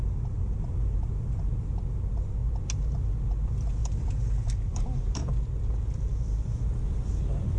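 Steady low rumble of engine and road noise inside a moving car's cabin as it turns at a junction, with a few faint clicks in the middle.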